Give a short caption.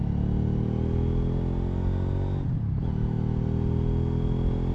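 CFMOTO Ibex 800T's parallel-twin engine through a Leo Vince slip-on exhaust with the baffle removed, accelerating hard with rising revs broken by short dips at each upshift.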